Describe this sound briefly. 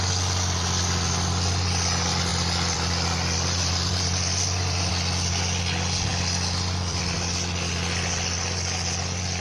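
Oliver 1855 tractor's six-cylinder turbo diesel running steadily: a deep, even drone with a dense rush of engine noise over it.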